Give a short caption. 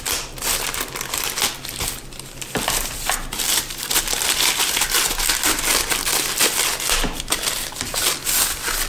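Plastic packaging bag crinkling and crackling irregularly as a portable Bluetooth speaker is unwrapped from it by hand.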